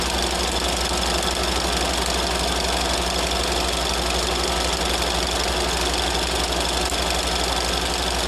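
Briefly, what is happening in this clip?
A small machine running steadily, a constant mechanical hum with a fast, even knocking rattle and several fixed tones that never change.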